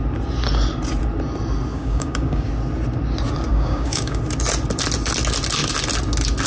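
Trading cards handled quietly with a few faint taps, then from about four seconds in the crinkling and tearing of a foil trading-card pack being opened, growing louder near the end.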